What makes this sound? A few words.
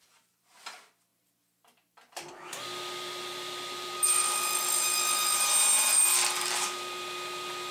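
table saw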